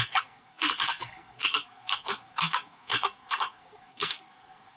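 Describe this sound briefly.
Keystrokes on a computer keyboard typing a short search phrase: separate clicks at an uneven pace.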